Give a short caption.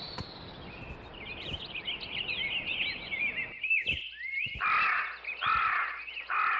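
Recorded bird sounds played by the software.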